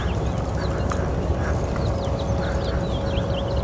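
A horse loping on soft arena dirt, its hoofbeats faint under a low rumble of wind on the microphone. Many short, high bird chirps sound throughout, with a faint steady hum.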